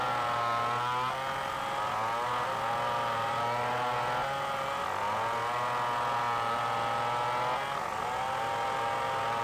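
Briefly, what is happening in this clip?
Two Stihl chainsaws, one a Stihl 381, running near full throttle while ripping a big log lengthwise along the grain. Their engine pitch wavers as the chains bite and ease in the cut.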